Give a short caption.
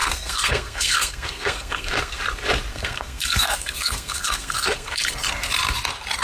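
Freezer frost crunching close up: a dense, irregular run of crisp crunches and scrapes.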